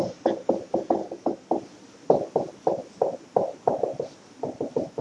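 Dry-erase marker squeaking and tapping on a whiteboard as a heading is written letter by letter, in quick short strokes about four a second, with a brief pause a little before two seconds in.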